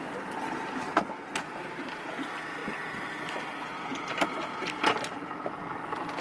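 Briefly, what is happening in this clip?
Yamaha 90 outboard motor running steadily at low speed as a small boat moves through the water, with scattered sharp clicks and knocks on the hull and fittings.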